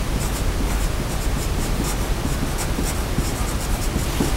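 Pencil writing on paper: a run of short, quick scratching strokes over a faint low room hum.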